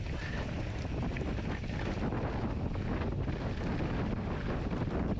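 Wind buffeting the camera's microphone as a mountain bike rides fast downhill on a dirt trail, over a steady rumble of the tyres and small rattles of the bike on the rough ground.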